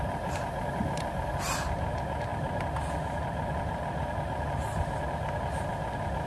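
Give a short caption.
Radio-controlled Huina 1593 toy excavator running, a steady electric hum with its motors whirring in short spells as the cab and boom move.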